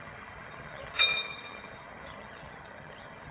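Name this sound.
crossing bell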